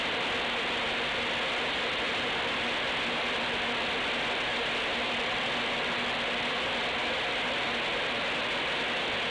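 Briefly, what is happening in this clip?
Maize flour mill machinery running: a loud, steady, unbroken noise that does not change.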